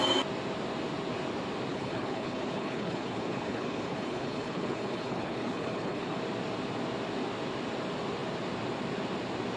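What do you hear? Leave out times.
JR West 113 series electric train at a station platform: a steady mechanical running hum with some held tones.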